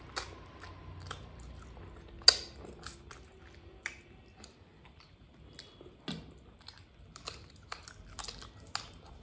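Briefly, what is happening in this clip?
A person eating rice and curry by hand: chewing and mouth smacks, with scattered sharp clicks and smacks.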